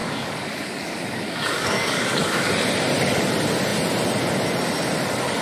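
Ocean wave breaking and washing up the beach: a steady rush of surf that grows louder about one and a half seconds in.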